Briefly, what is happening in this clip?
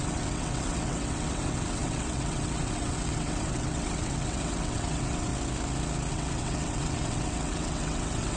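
Small petrol engine of a portable well-drilling rig running steadily at constant speed, turning the drill rod during drilling.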